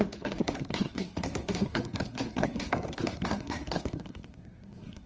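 A drum roll of rapid taps, many a second, that stops about four seconds in.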